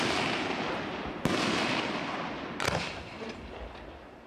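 Aerial firework shells bursting overhead: three sharp bangs about a second and a half apart, each followed by a long echo that dies away.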